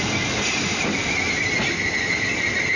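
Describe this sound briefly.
Merseyrail electric multiple unit moving through the station, its wheels clicking over the rail joints.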